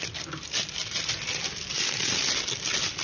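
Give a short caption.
Honeycomb kraft paper packing wrap crinkling and rustling as it is handled and pulled open by hand.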